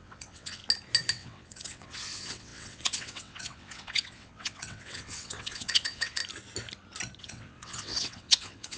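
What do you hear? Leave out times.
Chopsticks picking through cooked clams in a stainless steel bowl, the shells clicking against each other and against the bowl. Many irregular light clicks and taps, some with a brief metallic ring.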